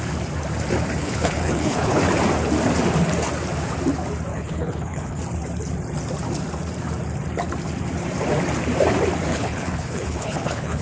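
Wind rumbling on the microphone over small waves washing against shoreline rocks, swelling a little now and then.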